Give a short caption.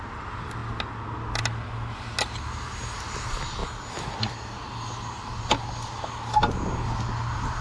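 Sharp clicks and scrapes as meter test probes and a sheet-metal electrical disconnect box are handled, over a steady low hum.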